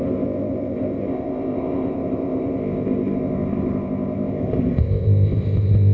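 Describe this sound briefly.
Race car engine heard from inside the cockpit, running hard at a steady pitch.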